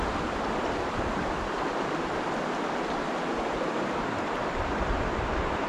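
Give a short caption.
Mountain river rushing steadily through a riffle, a continuous even hiss of running water.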